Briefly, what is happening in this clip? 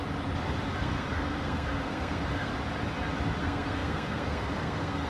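Meitetsu 3150 series electric multiple unit running at a steady speed, heard from inside the car: even wheel-on-rail rolling noise with a low hum and faint steady motor tones, with no rise or fall in pitch.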